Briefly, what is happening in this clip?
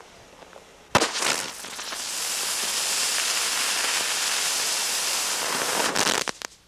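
A small ground firework going off.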